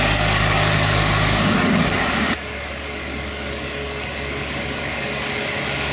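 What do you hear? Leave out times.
Classic cars driving past one after another, among them an Alfa Romeo Spider, a Volkswagen Beetle and a Mercedes-Benz 190 SL roadster: engine note and tyre noise swell as each car approaches and passes.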